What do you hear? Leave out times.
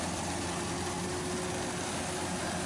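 Kubota rice combine harvester's diesel engine and threshing drum running steadily under load as it cuts rice through soft, boggy ground.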